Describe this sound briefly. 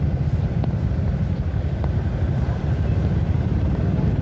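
Steady road traffic on a busy city street, a continuous low rumble of vehicle engines and tyres passing.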